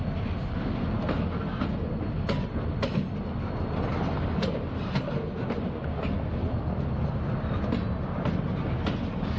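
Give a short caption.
Loaded freight train of steel-carrying flatcars rolling past, the wheels clicking over rail joints in an irregular series of sharp clacks over a steady rumble.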